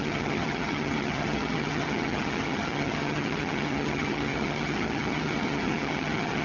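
Passenger train coaches passing over a level crossing: a steady, continuous rumble of the wheels on the rails.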